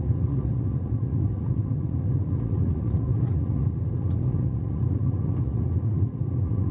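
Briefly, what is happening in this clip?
Steady cabin noise of an airliner in flight: a loud, even low rumble of engines and rushing air heard through the fuselage, with a faint steady hum above it.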